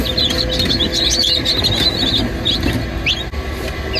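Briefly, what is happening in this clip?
Newly hatched chicks peeping: many short, high cheeps overlapping without a break. A few knocks sound through them.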